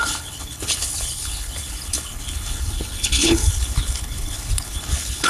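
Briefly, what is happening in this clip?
Wet squelching and handling noises as hands pull the guts out of a catfish's opened belly over a basin of water.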